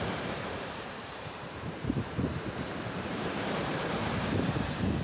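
Small sea waves breaking and washing up a sandy beach in a continuous rush of surf, with wind buffeting the microphone in irregular gusts.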